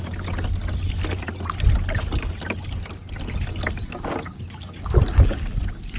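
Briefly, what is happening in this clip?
Canoe paddling: the paddle dips and swishes through calm river water, and drips and trickles run off the blade between strokes.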